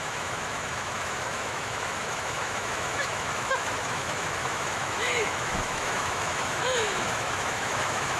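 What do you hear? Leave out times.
Steady rushing noise throughout.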